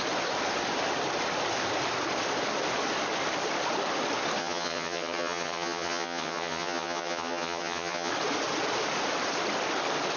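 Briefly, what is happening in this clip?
Shallow stream running over rocks and small cascades, a steady rushing and babbling of water.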